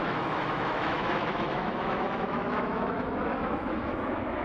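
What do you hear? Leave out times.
Military aircraft passing low overhead.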